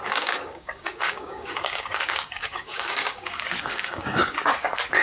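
Thin clear plastic bag crinkling and rustling in the hands as it is opened and a stiff card mat is drawn out of it, with scattered small clicks.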